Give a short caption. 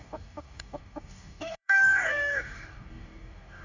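Roosters crowing in separate short clips cut one after another.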